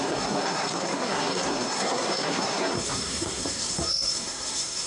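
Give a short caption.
A 750 mm narrow-gauge steam train running, heard from one of its carriages: steady, loud rumble and rattle of the wheels and coaches on the track.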